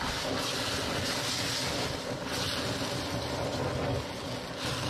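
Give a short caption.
Garlic and San Marzano tomato sauce cooking in a pan: a steady sizzling hiss that swells and fades a little.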